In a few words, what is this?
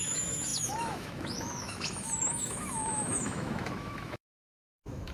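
animal calls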